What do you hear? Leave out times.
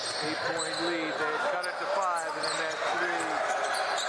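A basketball bouncing on a hardwood gym floor during play, under continuous overlapping voices from players and onlookers, all echoing in a large gym.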